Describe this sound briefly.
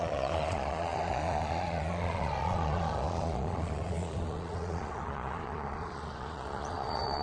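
Highway traffic going by.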